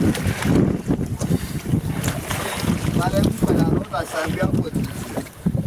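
Wind buffeting the microphone over open sea, with water moving around a small wooden boat; a few brief voices in the background in the middle.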